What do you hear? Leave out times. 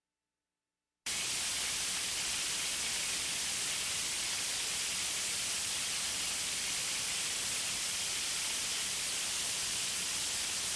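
Water spraying onto pavement.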